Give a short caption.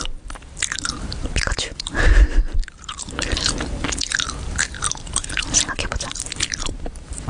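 Gum being chewed right up against a recorder's microphone: a continuous run of irregular mouth clicks and smacks.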